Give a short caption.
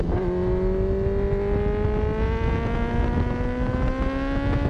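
Suzuki GSX-R750's inline-four engine pulling hard, its pitch climbing in long rises broken by sudden drops at each gear change.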